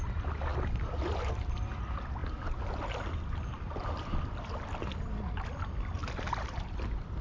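Steady low wind rumble on the microphone over moving creek water, with scattered light clicks.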